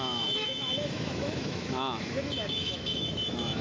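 Road and traffic noise heard from a moving scooter in city traffic, with a voice in the first second and a run of short high-pitched beeps over the last second and a half.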